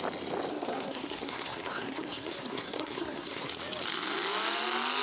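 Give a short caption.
Mud-bog pickup truck engines: a steady low idle.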